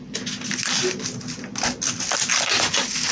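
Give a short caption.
Close-miked paper crafting sounds: a torn strip of paper being handled and rustled, with hands patting and smoothing down journal pages in soft thunks and taps.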